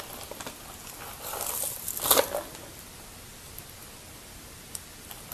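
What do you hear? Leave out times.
Clear plastic bag crinkling and loose costume jewelry clicking as a hand sifts through the pile.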